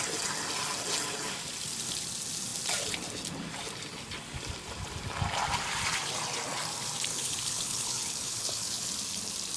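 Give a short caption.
Garden hose spraying water: a steady hiss broken by irregular splashes and spatters as a dog plays in the stream.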